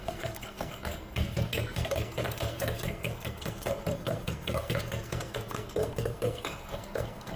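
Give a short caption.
Wire balloon whisk beating thin, liquid cake batter in a glass bowl: rapid, rhythmic clicking of the wires against the glass with wet sloshing.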